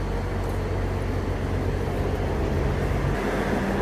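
A vehicle running: steady rumbling noise under a low engine hum, whose tone shifts near the end.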